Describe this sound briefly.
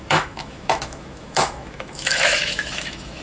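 Kitchen handling sounds while making yogurt: scattered clinks and knocks of glass jars and a plastic measuring jug on a countertop, with milk being poured and stirred.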